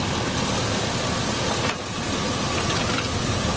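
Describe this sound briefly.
A 2008 Chevrolet Silverado 3500's 6.0-litre gas V8 idling steadily, heard up close in the open engine bay as a dense, even rush with a faint steady hum.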